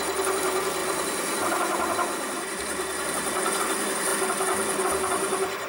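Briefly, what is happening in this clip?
Wood lathe motor running steadily while a hand tool is held against a small wooden dowel spinning in the chuck.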